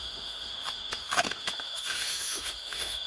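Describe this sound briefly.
Close-up eating sounds: smacking, wet clicks of chewing and the tearing of roasted rat meat pulled apart by hand, scattered irregularly. Under them a steady high-pitched insect chirring, like crickets, runs without a break.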